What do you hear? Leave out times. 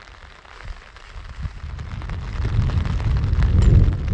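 Steady rain falling on a plastic tarp.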